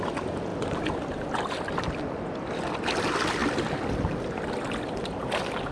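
River water running over and between rocks in the shallows, a steady rush, with small splashes and clicks as a hand works in the water. There is a dull knock a little past three and a half seconds in.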